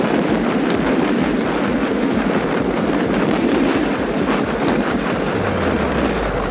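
Steady wind rushing over the microphone of a camera on a moving bicycle, mixed with the rumble of the ride.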